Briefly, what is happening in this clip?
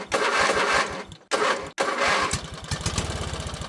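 Vehicle engine cranking and starting with two loud bursts.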